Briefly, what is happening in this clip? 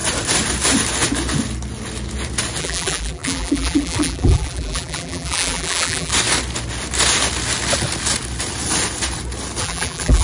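Mylar space blanket crinkling and crackling as a puppy walks and pounces on it.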